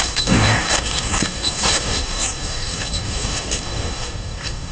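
Digging and scraping in soil to uncover a buried metal-detector target: a string of irregular short scratches and clicks.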